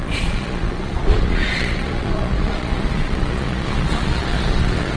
大仁街, Tamsui District, New Taipei City - temple fair
Traditional temple festivals, Firecrackers sound, temple fair
Tamsui District, New Taipei City, Taiwan, 22 April 2017